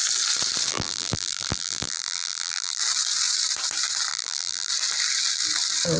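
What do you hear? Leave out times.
Chopped onions sizzling in hot oil in a nonstick kadai while a spatula stirs them.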